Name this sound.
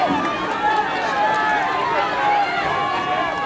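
starting pistol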